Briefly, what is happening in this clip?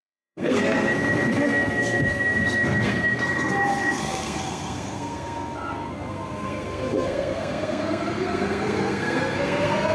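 MP14 automatic metro train departing.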